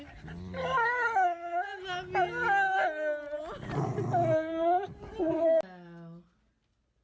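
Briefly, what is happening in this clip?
A large dog howling and whining in long, drawn-out, wavering notes that rise and fall in pitch.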